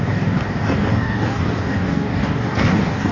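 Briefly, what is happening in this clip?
Auto-rickshaw driving along a road, its steady drone and road noise heard from inside the cab.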